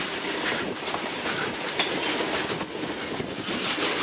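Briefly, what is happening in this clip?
Open-top steel freight wagons of a goods train rolling past close by, their wheels knocking over the rail joints in a continuous clatter on top of a steady rolling rumble.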